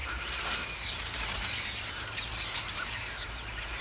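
A large flock of small birds roosting in a hedge, many chirping at once in a continuous chatter.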